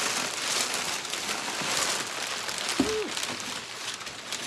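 Paper packaging rustling and crinkling as the contents of a product box are handled and pulled through, with a brief short tone about three seconds in.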